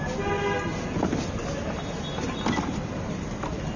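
Street traffic noise with a vehicle horn sounding once briefly, about half a second in, and a single sharp click a little after a second in.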